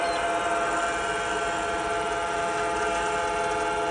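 Apple Lisa 2/10 computer running: a steady hum made up of several held whining tones, with no clicks or changes.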